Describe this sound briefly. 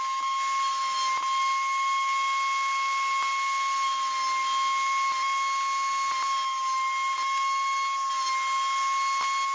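Table-mounted router switched on.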